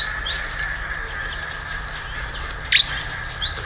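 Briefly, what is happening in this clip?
Small songbirds chirping at a feeder: scattered short, high calls.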